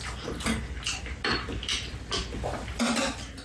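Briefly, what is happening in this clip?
Noodles being eaten with metal chopsticks.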